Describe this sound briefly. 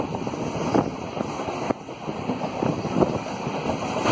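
Passenger train hauled by a WDM3D diesel locomotive, running at speed and heard from an open coach window: a steady rumbling run with wind buffeting the microphone.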